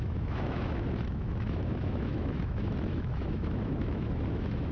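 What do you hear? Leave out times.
Loud, steady wind buffeting on a camera mounted under the wing of a light high-wing aircraft in flight, mixed with the plane's engine noise.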